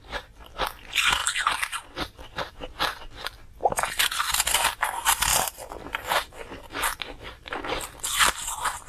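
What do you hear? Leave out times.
Close-miked crunching of hard frozen ice being bitten and chewed, the crackly crunches coming in dense runs.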